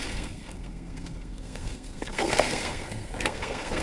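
A hooked bass thrashing at the surface beside a kayak, splashing water in several noisy bursts.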